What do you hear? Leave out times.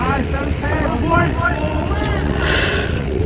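Distant, indistinct shouting voices of players and spectators.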